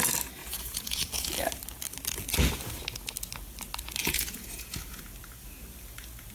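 Hands handling a plastic action figure, rustling and clicking its soft translucent robe piece as it is fitted back on. One sharp knock about two seconds in is the loudest sound; after that the handling turns to faint small clicks.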